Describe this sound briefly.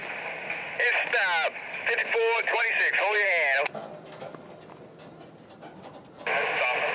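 Freight train cars rolling slowly past on the rails with light clicks and clanks.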